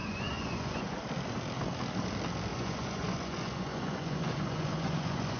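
Solex mopeds' small two-stroke engines running steadily as the riders pass, with a short warbling whistle right at the start.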